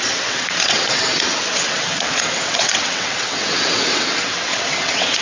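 Short-beaked echidna nosing and scrabbling through dry leaf litter between rocks: faint, scattered sharp crackles and ticks, the loudest one near the end. Faint birdsong lies behind it.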